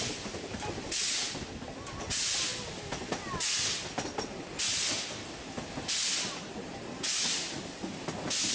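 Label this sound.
steam locomotive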